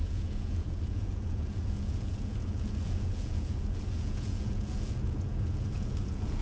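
Steady low rumble of a car driving through heavy rain, heard inside the cabin: tyres hissing on the flooded road and rain beating on the roof and windscreen.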